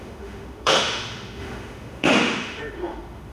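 Two sharp pops of a thrown baseball smacking into a leather glove, about a second and a half apart, each echoing briefly off the walls of a large indoor training hall.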